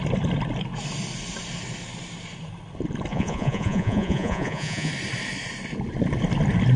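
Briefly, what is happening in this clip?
Scuba diver breathing through a regulator underwater.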